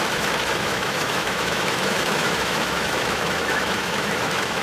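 Steady rain falling on a car's windshield and roof, heard from inside the car.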